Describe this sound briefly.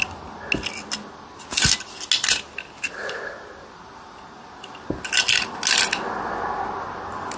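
Fingers handling and turning over a small die-cast metal toy car close to the microphone: soft rubbing broken by a few short clusters of clicks and taps.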